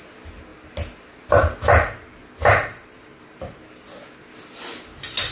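Kitchen knife slicing tomatoes and knocking down on a wooden cutting board: about six separate knocks at an uneven pace, the loudest three close together in the first half.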